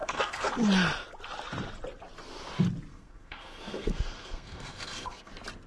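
A hooked mackerel being lifted out of the water and swung aboard an aluminium boat: water splashing, scattered knocks and rattles against the hull, and a couple of short grunts about a half and two and a half seconds in.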